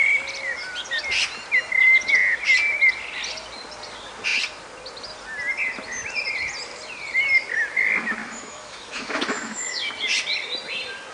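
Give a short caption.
Small birds chirping and twittering in short repeated calls, over a faint background, with a few light knocks and rustles of tools and paper being handled.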